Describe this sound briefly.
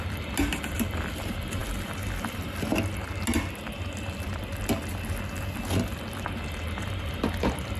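Raspberry-and-currant jam bubbling in a stainless steel pot while a perforated metal skimmer is worked through the foam.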